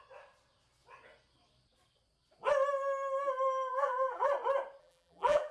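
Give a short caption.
Village dogs barking in repeated bursts.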